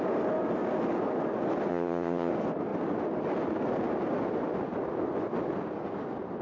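Boeing 777-300ER climbing away after takeoff, its twin GE90 jet engines making a loud, steady rumble. The rumble slowly fades from about four and a half seconds in as the aircraft moves away.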